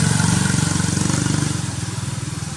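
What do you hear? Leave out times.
A motor vehicle passing by.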